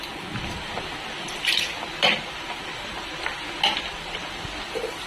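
Thick tomato purée simmering in an aluminium kadhai, bubbles bursting with a few sharp pops, loudest about two seconds in and again near four seconds, over a steady faint hiss.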